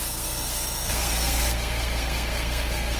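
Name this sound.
air compressor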